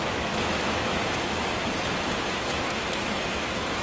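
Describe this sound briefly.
Heavy rain falling on a paved lane and tree leaves.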